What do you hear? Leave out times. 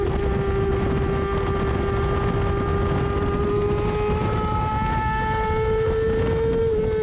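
Racing motorcycle engine heard from an onboard camera at speed, with wind rushing over the microphone.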